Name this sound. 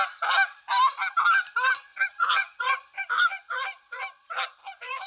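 goose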